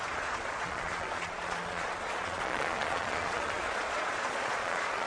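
A large audience applauding, with steady clapping.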